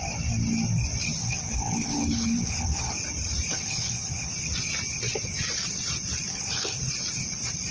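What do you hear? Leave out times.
Night-time chorus of crickets and other insects: a steady, high, finely pulsing trill. A few faint clicks from handling are mixed in.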